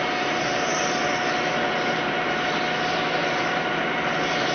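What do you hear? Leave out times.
A lathe spinning a drawing die while a hand drill runs an abrasive hone in its bore: a steady whine of motors with a grinding rub.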